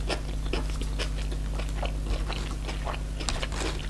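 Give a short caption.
Close-miked chewing and biting of fast food: many small crunches and wet mouth clicks, scattered irregularly.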